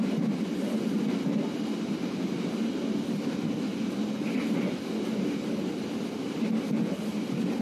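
Economy-class passenger coach of a moving train running along the rails, heard from inside the carriage as a steady low rumble.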